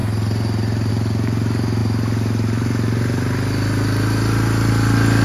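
Honda FourTrax ATV's single-cylinder engine running steadily as it drives through a shallow pond, with water splashing around the tyres. It gets louder over the last couple of seconds as the quad comes closer.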